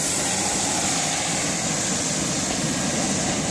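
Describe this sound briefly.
Class 150 Sprinter diesel multiple unit departing, its underfloor diesel engines working under power as it passes close by and pulls away.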